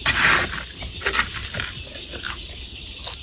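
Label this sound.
insects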